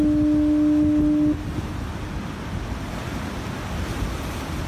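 Lighthouse foghorn sounding one steady blast on a single low tone, about two seconds long, cutting off about one and a half seconds in. After it comes the steady rush of surf.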